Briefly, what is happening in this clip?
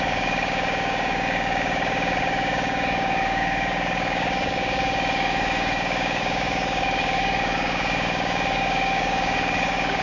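Engine of a wooden motorboat running steadily under way, a loud, constant drone.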